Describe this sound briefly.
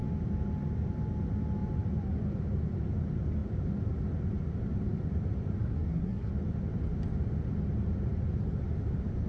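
Cabin noise of a Boeing 787-10 in flight, heard by the wing: a loud, steady rumble of airflow and engines.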